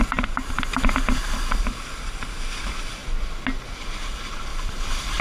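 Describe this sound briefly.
Skis sliding and scraping over soft, slushy spring snow, with a steady hiss.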